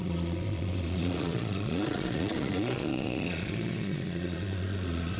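Twin-turbo Audi R8 V10 engine just after a start-up, exhausting through turn-down pipes. The start-up flare settles, the engine is blipped three times in quick succession, and from about three and a half seconds in it runs at a steady idle.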